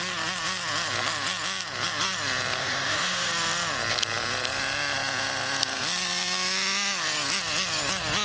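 Traxxas Nitro Rustler's TRX 2.5 two-stroke nitro engine running at a high buzzing note, revved up and down over and over.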